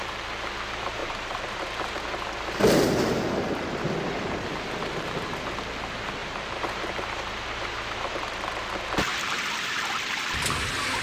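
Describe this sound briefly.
Steady rain falling.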